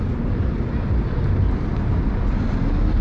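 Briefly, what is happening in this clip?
Steady wind and road rumble on an e-bike rider's action camera while riding in traffic.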